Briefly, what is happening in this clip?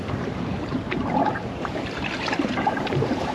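Water slapping and lapping against a small rigid inflatable boat on a choppy sea, with wind on the microphone and a few light clicks of handling.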